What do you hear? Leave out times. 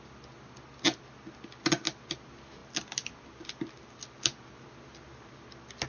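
Fingernails picking at and peeling packing tape on a cardboard parcel, with crinkling plastic wrap. It comes as scattered sharp clicks and crackles.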